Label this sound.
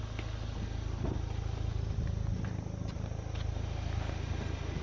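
car engine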